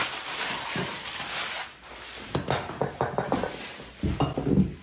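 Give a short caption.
Glass swing-top jars with wire clasps being set down one after another on a hard floor, clinking against the floor and against each other in irregular knocks, some with a short glassy ring.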